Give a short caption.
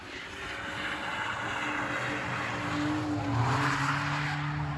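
BMW E46 coupe drifting: the engine is held at high revs while the rear tyres squeal and scrub through a long, smoky slide.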